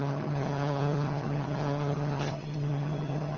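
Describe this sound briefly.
Electric stick blender running submerged in thick soap batter, a steady motor hum that wavers slightly as the blender is worked around the bowl.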